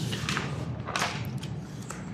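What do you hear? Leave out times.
Paper pages of a textbook being turned and handled, a handful of short rustles.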